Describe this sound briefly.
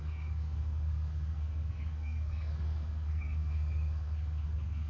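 Small birds chirping repeatedly in short calls over a steady low hum.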